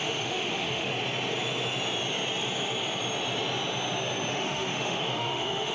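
Large stadium crowd making a loud, steady, unbroken noise.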